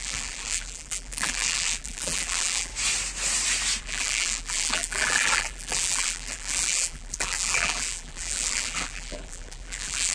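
Steel mason's trowel scraping and spreading mortar along the top of concrete blocks, in a string of short strokes about one a second.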